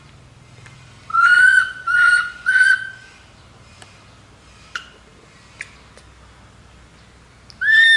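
Baby monkey crying in short, high-pitched calls: three cries about a second in, then a longer run of shriller cries near the end.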